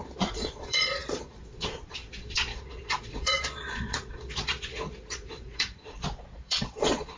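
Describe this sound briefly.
A person eating soup: wet chewing and slurping of soup greens with small clicks of a spoon against the bowl.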